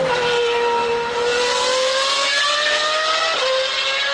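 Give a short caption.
Pagani Huayra R's naturally aspirated V12 at high revs through an unrestricted exhaust as the car passes and pulls away.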